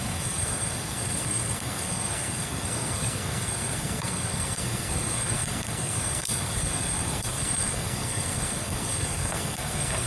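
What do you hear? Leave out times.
Scattered sharp clicks and cracks of cooked crab and shrimp shells being broken and peeled by hand.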